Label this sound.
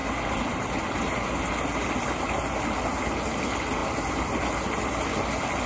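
fish splashing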